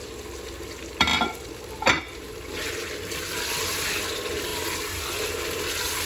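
Raw chicken pieces sizzling in hot oil with sliced onions as they are stirred. There are two sharp knocks against the pan, one about a second in and one a second later. The sizzle grows louder about two and a half seconds in and then holds steady.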